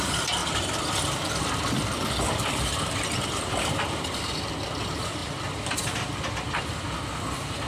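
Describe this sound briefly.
Passenger coach wheels rolling slowly along the rails during shunting: a steady low rumble with sharp clicks as the wheels pass the rail joints.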